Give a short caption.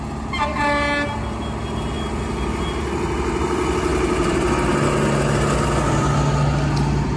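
Convoy of diesel tractors driving past close by, their engines rumbling steadily and growing louder.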